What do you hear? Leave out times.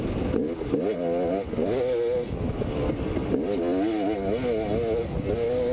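Dirt bike engine heard close up from the rider's helmet, revving up and falling back again and again as the bike is ridden along a rough trail.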